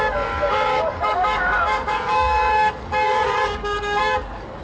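Several car horns honking together in long, overlapping blasts that start and stop, over the low rumble of vehicle engines as cars drive off in a convoy.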